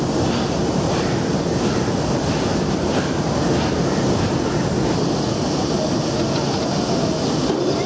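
Freight train of empty open-top wagons rolling past at close range: a loud, steady rumble of steel wheels on rail, with faint regular clacks.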